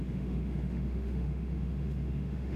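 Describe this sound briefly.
Steady low rumble inside the cabin of a Boeing 737-800 airliner, the drone of the aircraft's engines and air-conditioning heard from a window seat.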